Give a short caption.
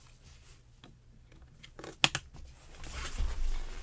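Gloved hands handling a trading card and a clear plastic card holder.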